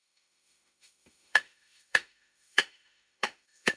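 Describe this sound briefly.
Rhythmic chopping with a blade.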